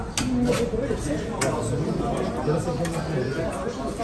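Voices talking in the background, with three or so sharp clicks like serving utensils knocking on steel pans.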